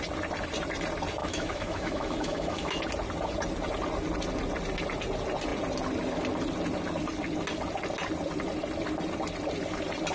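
Fish curry bubbling steadily in an aluminium pot, with a few sharp clicks of a metal ladle against the pot as gravy is spooned over the fish pieces.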